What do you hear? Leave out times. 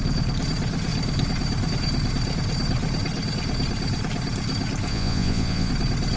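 Boat outboard motor running steadily at low trolling speed, with a thin high whine.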